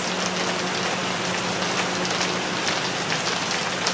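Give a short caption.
Steady rain falling on tree foliage, with scattered single drops ticking through it.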